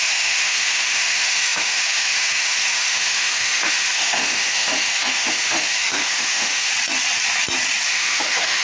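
Chopped radish greens sizzling as they stir-fry in oil in a steel kadai, with a steady hiss. A spatula clicks and scrapes against the pan about eight times, at irregular intervals.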